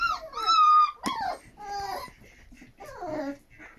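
Young laika puppies, about a month old, whining and squealing in a string of short rising-and-falling cries. The loudest is one longer, held cry about half a second in. A single sharp click follows just after it.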